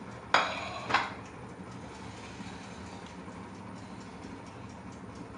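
A serving plate being moved on a countertop: two short scraping clatters about half a second apart near the start, then only a steady low background hum.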